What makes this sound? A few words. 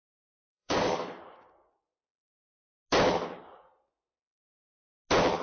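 pistol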